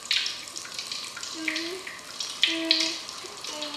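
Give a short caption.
Tofu cubes frying in hot oil in a wok, sizzling steadily, with frequent scrapes and clinks of a metal mesh strainer and slotted spatula stirring the pieces and lifting them out.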